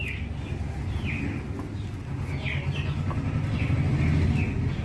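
Birds chirping in short, falling calls repeated every half second or so, over the steady rumble of an idling vehicle engine that grows louder about three to four seconds in.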